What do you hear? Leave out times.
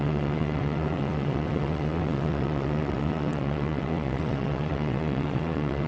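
Steady machine hum and rushing air of cooling fans and ventilation, with a strong low drone and a few faint steady higher tones.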